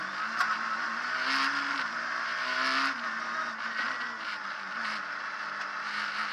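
Abarth Punto S2000 rally car's two-litre four-cylinder engine at speed, heard from inside the cabin, its revs climbing and dropping several times through the gears over road and drivetrain clatter. A sharp click comes about half a second in.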